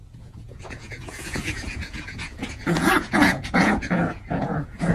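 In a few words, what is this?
dog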